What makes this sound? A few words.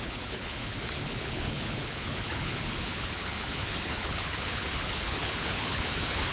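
thunderstorm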